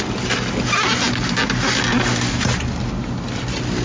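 Close-up chewing and wet mouth noises from eating a juicy burger, with a single sharp click about two and a half seconds in.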